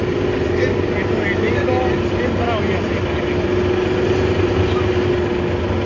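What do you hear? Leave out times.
Steady machinery drone: a held mid-pitched hum over a low rumble.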